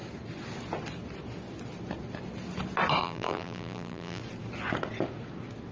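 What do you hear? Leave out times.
A metal spoon clicking and scraping against a silicone spatula and a plastic mixing bowl as spice paste is scraped into flour: scattered sharp taps and short scrapes at irregular intervals.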